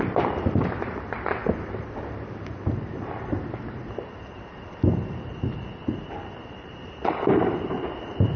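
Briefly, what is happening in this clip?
Crickets chirping steadily, with a scattered series of sharp, distant firework bangs.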